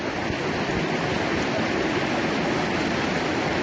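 Fast-flowing river water rushing over a shallow, rippled stretch: a steady, even rush.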